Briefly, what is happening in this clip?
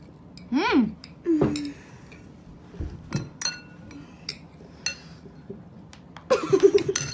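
A metal spoon clinking a few times against ceramic bowls as mini marshmallows are scooped.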